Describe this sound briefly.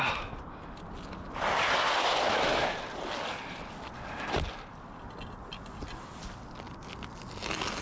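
Asphalt shingles being handled on a roof.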